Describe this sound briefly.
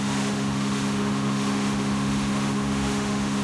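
Outboard motor of a small inflatable boat running steadily at speed, a constant drone over the rush of wind and water.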